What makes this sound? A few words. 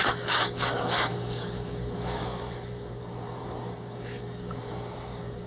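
sewing machine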